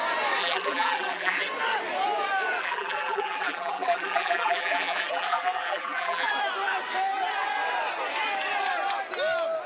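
Wrestling crowd at ringside, many overlapping voices shouting and chattering close to the microphone.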